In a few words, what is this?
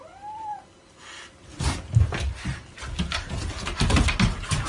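kitten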